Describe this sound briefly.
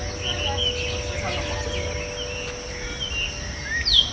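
Birds chirping over a low background rumble and a faint steady hum.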